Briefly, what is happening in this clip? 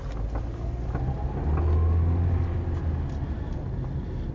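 A 2009 Toyota Corolla being driven, heard from inside the cabin: steady engine and road rumble.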